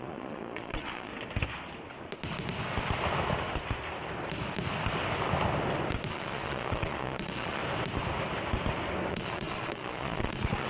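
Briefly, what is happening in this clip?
Aerial fireworks display.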